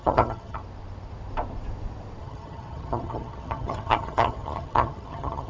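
Sharp plastic-and-metal clicks and knocks as a spill-free funnel's adapter is fitted onto the radiator filler neck. There are a few single clicks early on and a quick cluster of them about three and a half to four and a half seconds in.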